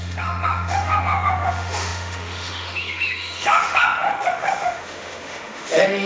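Dogs barking repeatedly in two bouts, over a low steady hum that fades out about halfway through.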